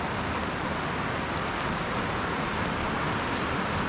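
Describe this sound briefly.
Shallow stream rushing over stones: a steady hiss of running water that grows gradually louder.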